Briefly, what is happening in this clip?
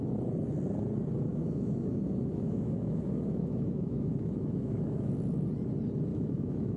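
Many motorcycle engines running together in a slow-moving column, forming a steady dense drone.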